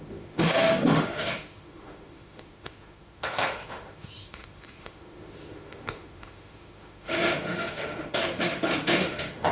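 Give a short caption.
Ratchet wrench winding down the screw of a brake-line flaring tool to form a two-stage double flare on hard brake line.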